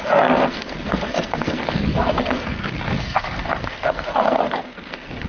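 Mountain bike riding down a rough, loose trail: tyres clattering over dirt and stones, bike parts rattling, with wind buffeting the microphone.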